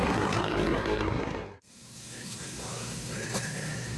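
Dramatic film score cuts off about one and a half seconds in, followed by the steady drone of a biplane's propeller engine approaching and growing slowly louder.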